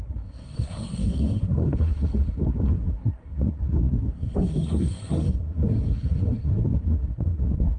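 Loud, uneven low rumble on the microphone, with three breath-like hisses about four seconds apart.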